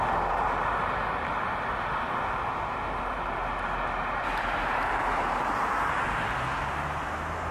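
Steady urban rumble of passing trains and traffic, with a faint steady whine over it that cuts off about four and a half seconds in.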